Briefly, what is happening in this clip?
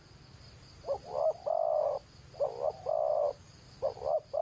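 Spotted doves cooing: bouts of deep, repeated coo phrases with short pauses between them.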